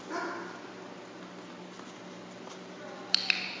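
A short voice sound about a third of a second in, then two sharp clicks in quick succession a little over three seconds in, over a steady low hum.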